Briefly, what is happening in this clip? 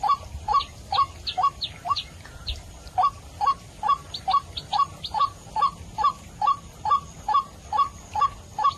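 White-breasted waterhen lure recording.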